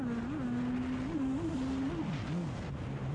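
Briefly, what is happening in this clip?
Race stand-up jet ski with a modified Kawasaki SX-R 160 engine running flat out. Its note drops and climbs back again and again as the throttle is eased and reopened through the buoy turns, over the rush of spray and wind.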